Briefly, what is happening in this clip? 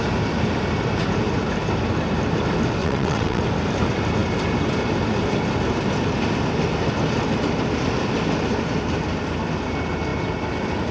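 Rice combine harvester running close by as it moves along and cuts standing rice.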